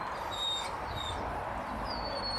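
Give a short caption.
Small birds chirping repeatedly over a steady rushing background noise, with a few sharp clicks and taps.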